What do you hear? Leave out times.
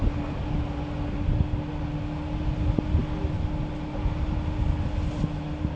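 Loaded truck's engine running steadily at low road speed, with a low rumble of the drive and road, heard from riding on top of the cab.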